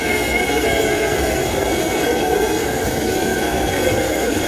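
Power sander running steadily on body filler, a constant whirring hiss with a faint steady whine.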